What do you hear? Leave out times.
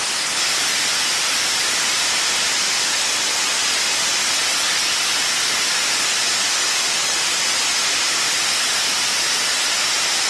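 Sponge-media blaster running continuously, a loud, steady, high hiss of compressed air driving abrasive sponge media against painted wooden ceiling planks as it strips the paint.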